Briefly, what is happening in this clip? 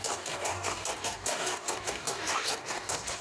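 Trainers stepping rapidly on loose gravel in a fast-feet drill.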